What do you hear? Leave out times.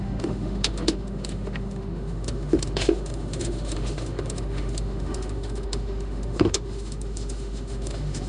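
Scattered light metallic clinks and taps of hand tools and loose parts against a car's front suspension, a few sharper knocks among them, over a steady engine-like hum.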